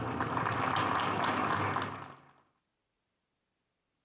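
Audience applauding, fading away and cut to silence about two and a half seconds in.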